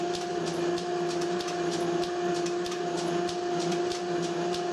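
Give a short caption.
Steptoe metal shaper running and taking cuts on a metal block.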